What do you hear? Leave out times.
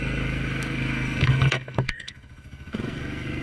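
Single-cylinder ATV engines running at low revs, rising and falling as the quads push through tall dry grass and brush, with clatter and scraping.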